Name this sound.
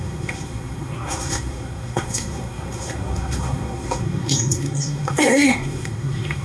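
bird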